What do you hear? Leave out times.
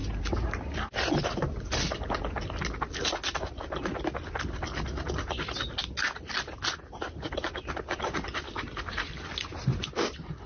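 Close-miked eating of chicken skin curry and rice by hand: wet chewing and lip smacks with many short sharp clicks, and the squish of fingers squeezing rice into the curry.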